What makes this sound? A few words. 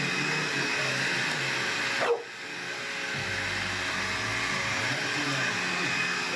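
vacuum cleaner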